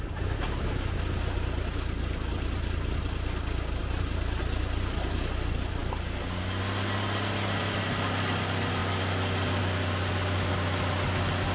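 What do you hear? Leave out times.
Old ZIL-164 dump truck's petrol six-cylinder engine running steadily.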